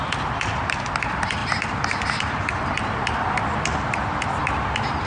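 Scattered sharp hand claps, about three to five a second and unevenly spaced, over a steady outdoor hiss.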